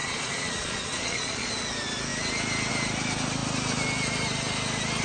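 Small electric motor of a homemade battery-powered ride-on toy truck running as it drives, a steady wavering high whine. A lower hum joins and grows louder about two and a half seconds in.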